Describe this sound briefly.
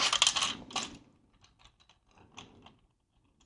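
Small hard-plastic LEGO pieces, tread links and bricks, clicking and rattling as they are handled.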